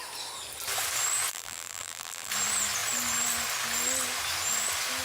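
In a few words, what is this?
frying food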